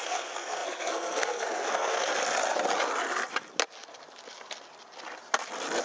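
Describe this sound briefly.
Skateboard wheels rolling over pavement, a steady gritty rumble, with a few sharp clacks of the board.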